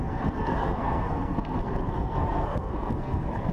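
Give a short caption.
Wind rushing over the microphone of a chest-mounted GoPro Hero 3 on a moving bicycle: a steady, loud roar of wind noise with a few brief swells.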